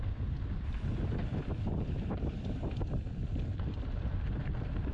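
Wind buffeting the microphone while a hardtail mountain bike rattles down rocky ground, with many short knocks from the frame and wheels hitting stones.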